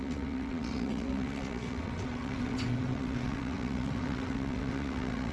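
Inside a trolleybus on its route: a steady electrical hum on one low pitch over even rumbling running noise.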